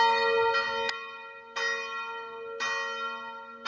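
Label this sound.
church bell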